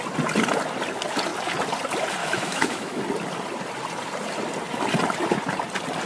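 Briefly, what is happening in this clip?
Small waves breaking and washing in over a beach shore.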